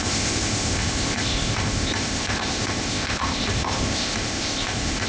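Throttle stick of a FrSky Taranis transmitter being pushed back and forth by thumb, its gimbal giving a scatter of small, irregular clicks, the loudest few about halfway through. A low steady hum runs underneath.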